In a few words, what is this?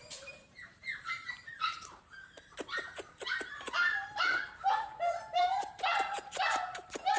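puppy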